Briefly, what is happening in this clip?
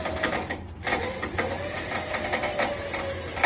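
Electric trailer winch motor whining steadily under load as it drags a truck onto a trailer, with scattered clicks and knocks.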